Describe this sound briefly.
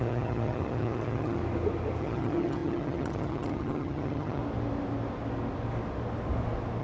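Running noise of a 211 series electric train heard from inside the driver's cab as it slows through a station: a steady low hum and rumble.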